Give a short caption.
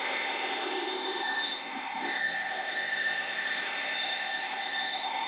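CNC router spindle running steadily as it carves a relief pattern into a wooden panel, a constant whine over the hiss of cutting.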